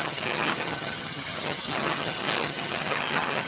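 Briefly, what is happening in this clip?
Corded Bosch circular saw running and cutting through a plywood sheet.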